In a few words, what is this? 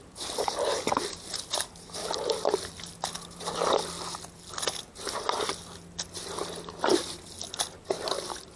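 mud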